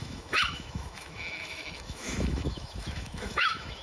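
Two short, sharp animal calls about three seconds apart, from the sheep and dogs on the track.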